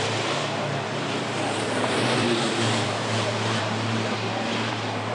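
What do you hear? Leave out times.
Racing trucks' turbodiesel engines running hard on track, their note rising and falling repeatedly as they accelerate and lift through the corners.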